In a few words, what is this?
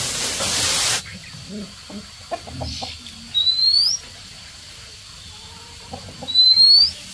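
water spray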